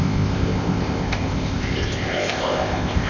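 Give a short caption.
Steady low room rumble with faint voices murmuring in the background.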